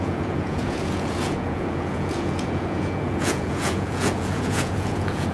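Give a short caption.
Steady low machine hum.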